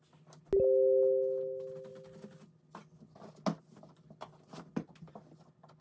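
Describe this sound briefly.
Footwear being put on over a tiled floor: fabric rustling, and boots and laces handled with scattered knocks and clicks, over a faint steady hum.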